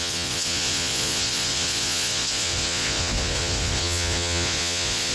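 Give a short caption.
Food frying in a pan.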